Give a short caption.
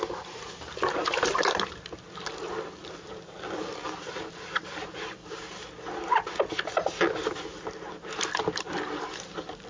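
A plastic part being scrubbed with a sponge in a bucket of soapy water: irregular sloshing and splashing, with scattered scrapes and knocks of the part against the bucket.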